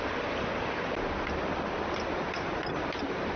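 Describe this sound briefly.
Steady wind-like outdoor noise.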